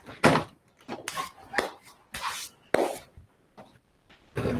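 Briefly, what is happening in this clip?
Scattered knocks, clicks and rubs of things being handled.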